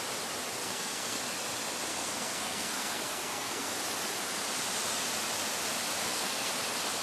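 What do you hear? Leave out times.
Mountain stream rushing over rocky cascades and small waterfalls, a steady, even rush of water.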